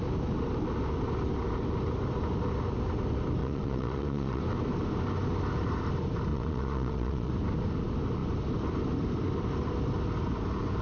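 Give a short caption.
A vehicle running at speed, its engine and road noise mixed with wind noise on a vehicle-mounted action camera, at a steady level.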